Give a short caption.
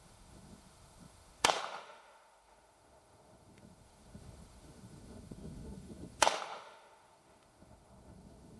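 Ruger LCP II .380 pocket pistol fired in slow, aimed single shots.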